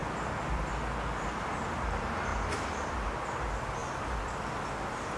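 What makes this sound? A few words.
outdoor ambience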